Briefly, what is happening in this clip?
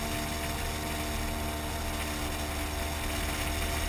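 Outboard motor driving a small boat at planing speed, with heavy wind rumble and water rush over the hull.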